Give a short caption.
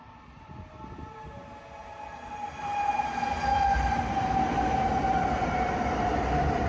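E2 series Shinkansen train approaching.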